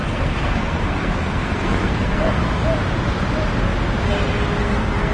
Ambience of city at night from the window